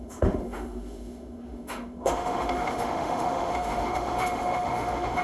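A single sharp knock about half a second in, then a KitchenAid tilt-head stand mixer's motor switches on suddenly about two seconds in and runs steadily with a whine, its paddle beating flour into the wet dough.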